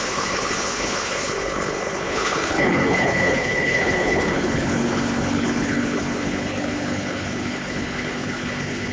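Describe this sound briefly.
Electric soybean grinder running steadily, its motor humming as it grinds soaked soybeans into a slurry for tofu, with the slurry pouring from its spout into a basin.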